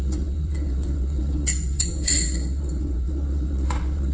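A metal utensil clinking against a glass bowl as chopped green onion is scraped out of it: a few light clinks, three close together about two seconds in, the last the loudest, and a softer tap near the end.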